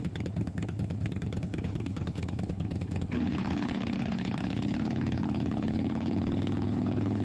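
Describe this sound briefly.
Motorcycle engine running loud through twin stacked exhaust pipes, its note changing several times.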